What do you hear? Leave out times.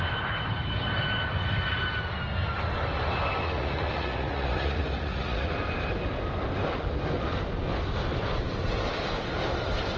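Boeing 757 jet airliner on final approach with its gear down: a steady jet engine whine over a low rumble and hiss.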